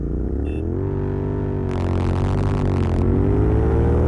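A short horn beep, then two motorcycles pulling hard from a standing start side by side, the engine note climbing steadily as they accelerate. The sound comes from a Royal Enfield Interceptor 650 parallel-twin and a Yamaha MT-01 V-twin.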